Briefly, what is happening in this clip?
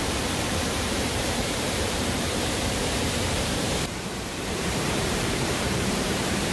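A waterfall splashing into a shallow rocky pool: a loud, steady rush of falling water.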